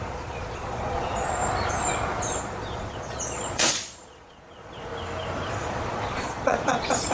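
An Umarex Gauntlet .22 PCP air rifle fires a single shot about four seconds in: one sharp crack. A few light clicks follow near the end.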